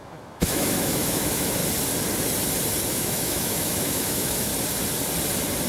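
Hot-air balloon's propane burner firing: it starts suddenly with a sharp click about half a second in, then runs loud and steady.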